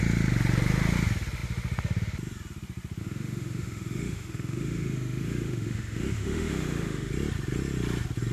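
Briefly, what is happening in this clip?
Bajaj Dominar 400 motorcycle's single-cylinder engine revving in low gear on a slippery, muddy track, the throttle opening and closing repeatedly in uneven bursts.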